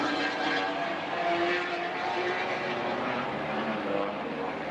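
Aircraft propellers and engine running steadily: a constant hum of several pitched tones that drift slightly up and down over a rushing noise.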